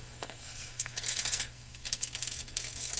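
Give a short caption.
Heat-transfer craft foil being peeled off cardstock: faint crinkling with small scattered crackles.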